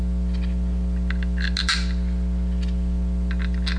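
Small stainless steel screws clicking and clinking as they are dropped into the screw holes of a water-cooling pump top, with a few light taps, a louder clink about two seconds in and another cluster near the end. A steady electrical hum runs underneath.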